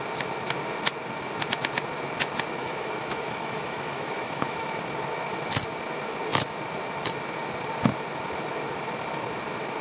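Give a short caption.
Irregular taps and knocks of a kitchen knife and vegetables on a cutting board as chilies and tomato are handled and cut.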